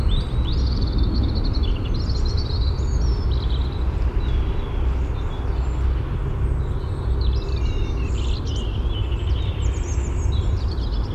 High St N, Dunstable, UK - Houghton Regis Chalk Pit ... west reedbed ...
Houghton Regis Chalk Pit soundscape ... west reedbed ... parabolic on tripod to minidisk ... bird calls from carrion crow ... jackdaw ... robin ... corn bunting ... water rail ... reed bunting ... moorhen ...snipe ... lots of traffic noise ... just a note ... although man made ... this was once the only site in southern England where water stood on chalk ... it was an SSI ... sadly no more ...